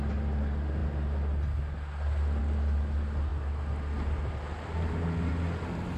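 Tour boat's engine running steadily under way, a low hum over the rushing wash of water along the hull; the engine's tone shifts slightly about five seconds in.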